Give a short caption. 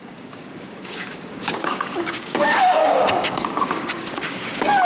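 Tennis rally on a clay court.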